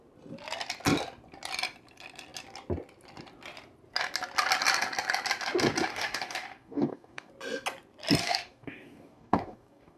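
Iced sikhye (Korean sweet rice drink) being gulped from tall glasses, with a longer stretch of slurping and sloshing in the middle. Ice and glass clink as the glasses are tipped and set down on a table.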